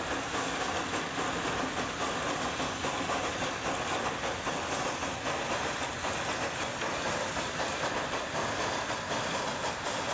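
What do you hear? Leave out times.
A narrow-gauge Maffei 0-6-0T steam tank locomotive working slowly with a string of loaded fruit cages: a steady, loud mix of running gear and wagons rattling over the track.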